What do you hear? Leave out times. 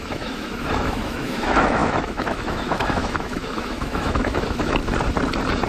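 Mountain bike descending a rocky trail at speed: tyres rolling over loose rock and dirt, with frequent rattles and knocks from the bike, under steady wind noise on the microphone.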